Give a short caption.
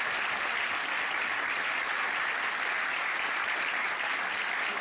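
Luncheon audience applauding steadily: dense, even hand-clapping from a room full of seated guests after a speech.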